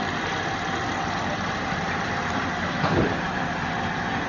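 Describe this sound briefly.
A train standing at the platform gives a steady mechanical hum with several high whining tones held level throughout.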